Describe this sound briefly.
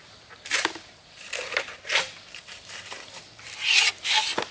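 Green bamboo pole being split lengthwise with a knife.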